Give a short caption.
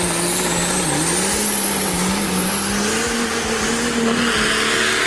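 Triple-turbocharged 6.7-litre Cummins diesel in a pulling truck under full load, dragging a weight sled. The engine runs steadily.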